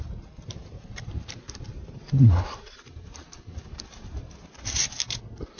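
Cats chewing and licking food, faint crunching and small wet clicks. About two seconds in there is one short low sound falling in pitch.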